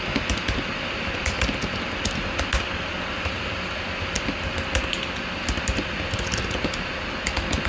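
Typing on a computer keyboard: irregular key clicks, with a louder stroke about two and a half seconds in and a few near the end.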